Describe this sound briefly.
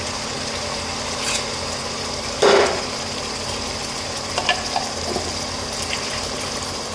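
Tomato, ginger and garlic paste sizzling in hot mustard oil in a kadhai, a steady frying hiss.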